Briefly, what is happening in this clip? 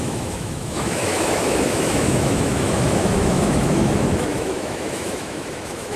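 Small waves breaking and washing up a sandy beach: a steady hiss of surf.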